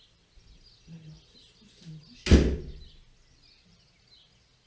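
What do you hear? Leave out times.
Birds chirping faintly and steadily, with a few faint low rumbles.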